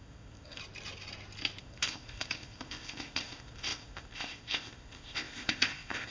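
Protective plastic film being peeled back from the bottom edge of a clear plastic windshield: irregular crackling and crinkling starting about half a second in, with a sharper crackle near the end.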